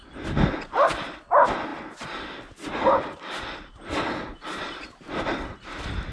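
Footsteps crunching through snow, about two a second, while a hunting dog barks a few times, loudest near the start.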